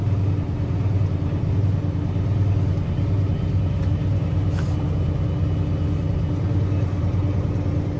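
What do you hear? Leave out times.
Diesel engine of a Mack Granite truck running steadily with a low drone.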